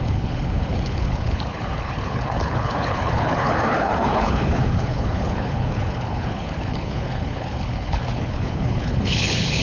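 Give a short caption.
Wind rumbling on a GoPro's microphone while riding a road bicycle at about 13 to 15 mph, with tyre noise and a few sharp clicks.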